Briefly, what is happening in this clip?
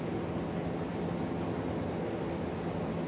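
Milwaukee wall-mounted core drill running steadily while coring, a hum with a steady tone.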